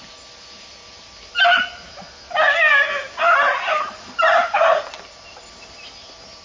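Beagles baying on a rabbit's scent, out of sight in the brush. One short yelp comes about one and a half seconds in, then a run of long, wavering bawls lasting about three seconds before the dogs go quiet again.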